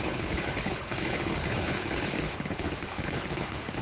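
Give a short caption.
Kerala temple-festival fireworks (vedikettu): a dense, unbroken barrage of firecracker blasts with aerial shells bursting overhead.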